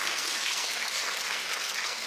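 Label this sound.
audience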